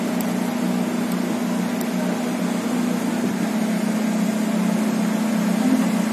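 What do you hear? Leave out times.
Laser marking machine running, a steady low hum with fan noise.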